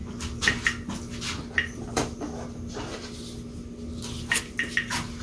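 Geiger counter giving a few faint, irregular clicks, sparse at background level now that the uranium ore has been moved away from the tube.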